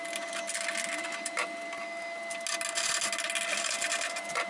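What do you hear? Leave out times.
Screws being driven by hand with a screwdriver into metal brackets and panels, with irregular short scrapes, rubs and clicks of the tool and parts being handled.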